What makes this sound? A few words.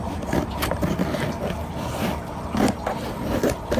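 package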